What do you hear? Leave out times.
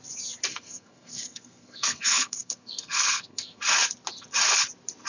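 Thread being drawn through the punched holes of card pages in coptic-stitch binding: a run of short scraping strokes.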